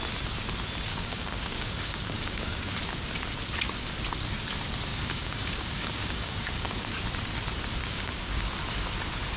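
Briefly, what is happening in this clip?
Steady rain falling on wet paving and trees, with a few sharp close drips.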